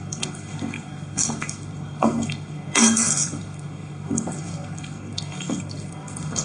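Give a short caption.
Spoon stirring thick, oily citron pickle in a stainless steel kadai: soft wet squelching with a few sharper clicks of the spoon against the pan.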